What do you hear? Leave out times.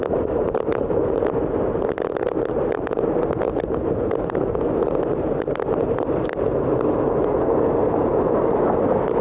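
A bicycle riding along a city road.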